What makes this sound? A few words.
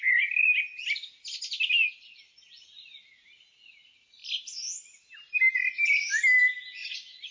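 bird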